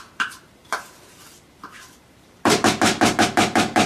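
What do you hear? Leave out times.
Plastic measuring cup rapped quickly against a plastic bowl to knock out sticky peanut butter.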